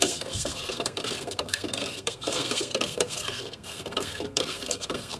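A stir stick scraping and knocking around inside a metal can of enamel paint in a steady run of small irregular clicks. The paint is being stirred back up from the bottom, where it has settled out.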